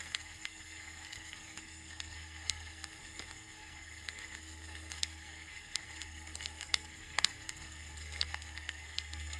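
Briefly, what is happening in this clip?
3D-printed plastic 20:1 speed reducer running.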